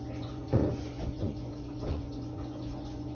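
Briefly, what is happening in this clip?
A steady low machine hum holding one constant tone, with a few faint knocks and bumps.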